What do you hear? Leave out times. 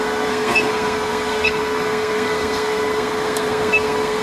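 808nm diode laser hair-removal machine running with its cooling switched on, a steady mid-pitched hum, while its touchscreen gives several short high beeps as buttons are pressed.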